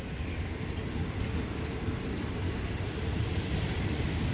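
Passenger coaches of a departing train rolling slowly past, their wheels running on the rails in a steady rumble that grows a little louder.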